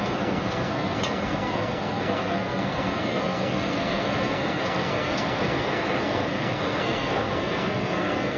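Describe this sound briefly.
Keihan limited express electric train running along the line, heard from inside the front cab: a steady rumble of wheels on rail with a low, even hum.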